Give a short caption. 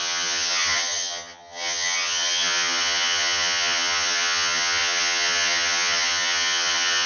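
Electric core drill with a 125 mm core bit cutting through hard red brick, together with a vacuum cleaner sucking up the dust at the bit.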